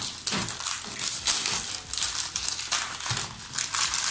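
Crinkly plastic wrapper of a cookie packet, rustling and crackling irregularly as it is opened by hand.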